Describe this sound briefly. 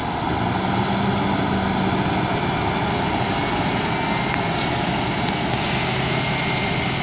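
Heavy diesel dump trucks running and driving across a dirt construction site.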